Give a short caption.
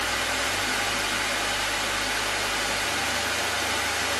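Numatic Henry tub vacuum cleaner running steadily: an even, unchanging rush of motor and suction noise.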